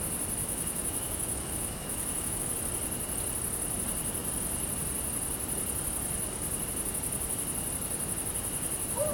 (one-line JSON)
{"title": "Chazotte, Arlebosc, France - Arlebosc - Ambiance estivale nocturne", "date": "2009-07-24 21:50:00", "description": "Arlebosc - Ardèche\nAmbiance estivale nocturne", "latitude": "45.04", "longitude": "4.66", "altitude": "413", "timezone": "Europe/Paris"}